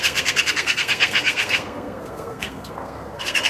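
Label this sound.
magpie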